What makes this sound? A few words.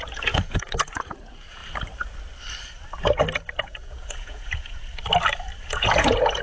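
water splashing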